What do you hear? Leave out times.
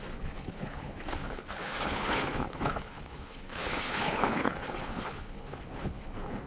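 A large car wash sponge soaked with soapy water, squeezed again and again.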